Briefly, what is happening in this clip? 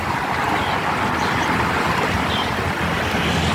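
Strong wind blowing across the microphone: a steady rushing noise with a low rumble underneath.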